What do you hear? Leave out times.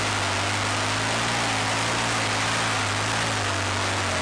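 The New Holland 3630 tractor's diesel engine, fitted with a modified injection pump and turbo, running loud with a slightly wavering note.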